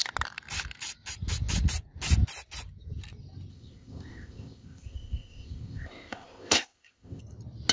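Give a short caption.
Birds chirping in the background.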